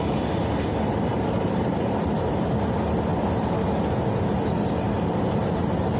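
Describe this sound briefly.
Cabin noise of a PAZ-32054 bus on the move, its ZMZ-5234 V8 petrol engine and drivetrain running.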